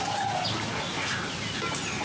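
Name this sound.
spoon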